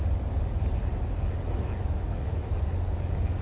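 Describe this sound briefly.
A steady, low engine drone that grows gradually louder.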